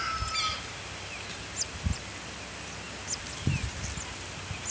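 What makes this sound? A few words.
rooster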